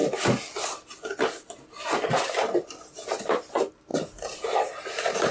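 Someone rummaging through plastic action figures: irregular rubbing and scraping with light clattering knocks.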